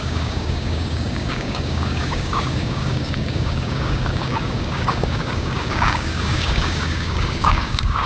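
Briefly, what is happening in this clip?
Steady rain falling on a pond and the grass around it, with scattered faint ticks.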